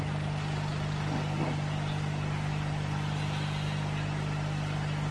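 A steady low hum throughout, with a couple of faint small clicks, about one and a half seconds in and near the end.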